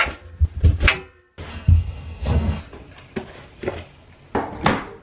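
Handling noises of loading a front-loading washing machine: clothes rustling in the drum, with several sharp knocks and clicks, the loudest near the end.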